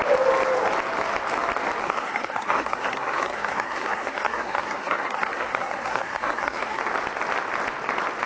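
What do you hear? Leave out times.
Audience applauding steadily for about half a minute at the unveiling of a painting.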